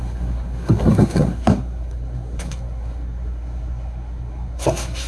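A cardboard shoe box being handled as its lid is lifted off: rustling and a few sharp knocks about a second in, and one more click near the end, over a steady low hum.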